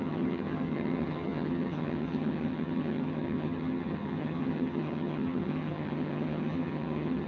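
Heavy machinery running steadily: a loud, even low drone with a faint thin whine above it.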